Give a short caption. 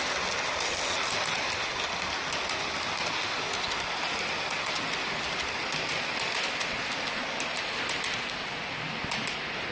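Model railway train running past on the track: a steady rolling rumble with frequent sharp clicks of the wheels crossing rail joints.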